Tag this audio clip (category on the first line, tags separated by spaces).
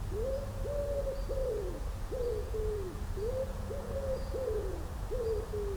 Soundscapes > Nature
soundscape nature natural-soundscape meadow alice-holt-forest raspberry-pi phenological-recording field-recording